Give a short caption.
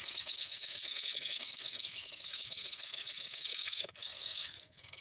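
Steel blade of a Pirge bullnose butcher knife stroked back and forth on a wet whetstone.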